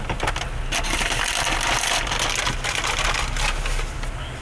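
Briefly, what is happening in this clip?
Paper takeout bag crinkling and rustling as it is handled, heard from inside a car cabin.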